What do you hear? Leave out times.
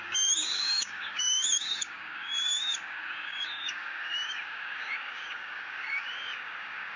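Bald eagles calling.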